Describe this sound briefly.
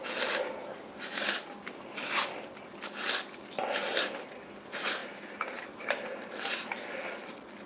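Handheld spiralizer shaving a courgette into strands.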